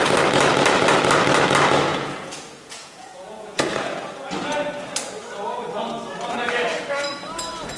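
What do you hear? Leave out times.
Small-arms gunfire in a firefight.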